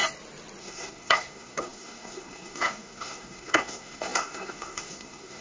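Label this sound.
frying pan stirring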